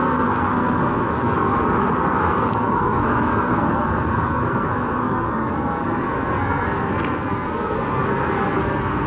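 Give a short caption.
Steady road traffic noise.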